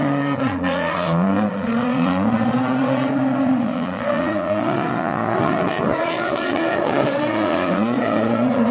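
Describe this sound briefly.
Two drift cars, a Nissan 350Z and a BMW E36, running in tandem.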